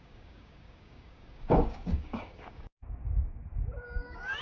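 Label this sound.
cat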